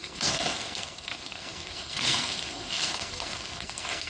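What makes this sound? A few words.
footsteps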